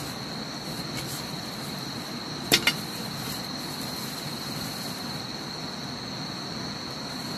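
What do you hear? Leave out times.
Bamboo grinding against bamboo to make fire by friction.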